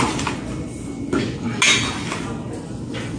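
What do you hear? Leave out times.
Metal spoon knocking against the side of a stainless steel basin while mixing: three sharp ringing clinks.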